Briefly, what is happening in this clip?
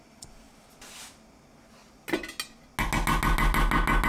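A wooden spoon working a lump of thick black bean paste off against a stainless steel mixing bowl.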